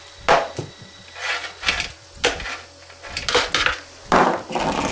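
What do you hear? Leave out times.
Kittens playing: an irregular series of short scratches and knocks of paws and claws on the floor and things around them.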